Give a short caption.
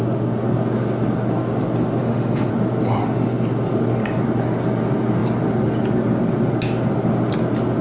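Chewing of a soft piece of grilled beef tenderloin, with faint wet mouth clicks and squishes scattered through, over a steady low background hum.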